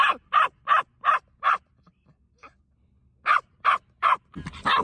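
Seven-week-old puppy giving its alert bark on cue during protection imprinting: five quick barks, a pause of about two seconds, then three more and a denser, rougher run of barking near the end.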